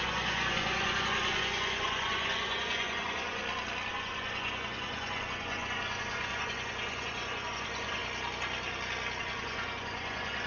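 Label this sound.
diesel engine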